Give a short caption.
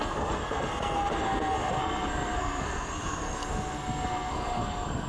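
South Shore Line electric commuter train passing close and moving away: a steady rumble with wheels clicking over the rail joints.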